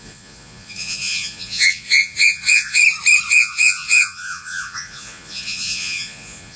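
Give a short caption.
Asian koels calling.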